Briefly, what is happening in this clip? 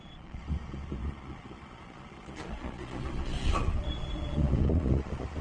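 John Deere 6615 tractor's six-cylinder diesel engine, heard from inside the cab, idling with the tractor stationary.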